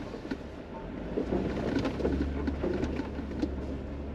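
Jeep Wrangler driving slowly over a rough dirt track, heard from inside the cabin: a low engine and road rumble with frequent small knocks and rattles from the body and loose items jolting over bumps. The rumble grows stronger about halfway through.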